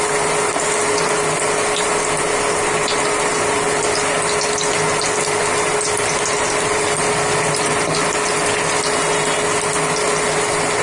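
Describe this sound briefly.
Cabbage pakoras deep-frying in hot oil on medium heat: a steady sizzle and bubbling with scattered small pops and clicks. A faint steady hum runs underneath.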